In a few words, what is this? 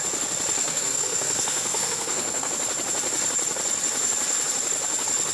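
helicopter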